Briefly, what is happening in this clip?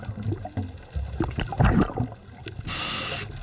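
A scuba diver breathing through a regulator underwater: short hissing inhalations, four of them, between stretches of gurgling exhaled bubbles.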